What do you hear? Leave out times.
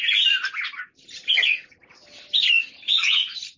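Red-whiskered bulbul (jambul) calling with clear 'keke' calls during a wing display.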